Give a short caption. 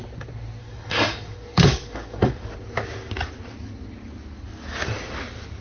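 Trading cards being handled on a table: a few sharp clicks and taps of a hard plastic card case being set down in its stand.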